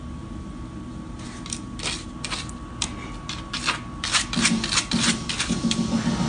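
Shiba Inu chewing a lettuce leaf: crisp crunching clicks, sparse at first and coming quicker in the second half.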